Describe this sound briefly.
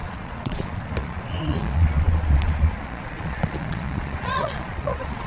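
Sharp slaps of a roundnet (Spikeball) ball being hit by hand and bouncing off the net in a rally.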